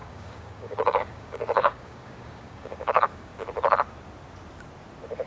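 Male wood frogs giving their breeding calls: about seven short croaks, each a quick rattle of pulses, several coming in close pairs. The sound fades out near the end.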